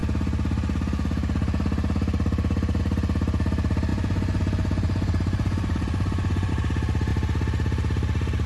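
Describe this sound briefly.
Honda CRF250 Rally's 249 cc single-cylinder engine idling steadily through an aftermarket Yoshimura slip-on muffler, with a fast, even exhaust beat.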